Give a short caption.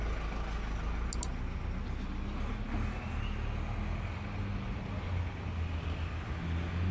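City street traffic: a steady low rumble of passing buses, cars and motorcycles.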